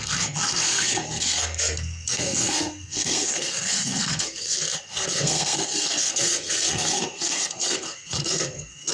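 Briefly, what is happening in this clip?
Metal spoon stirring a pot of rice cooking in milk, scraping around the bottom of the pot in repeated, irregular strokes.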